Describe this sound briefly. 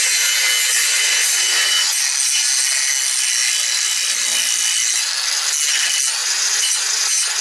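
A few light clicks.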